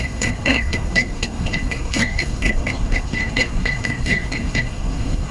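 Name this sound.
spoon and bowl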